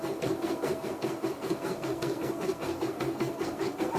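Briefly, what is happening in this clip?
YOKO portable computerized embroidery machine stitching steadily at a fast even rate. A thin whine runs with it and jumps between pitches in steps.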